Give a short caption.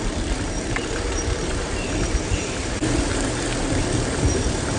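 E-bike ride: steady tyre rumble and wind buffeting the microphone as the bike rolls along.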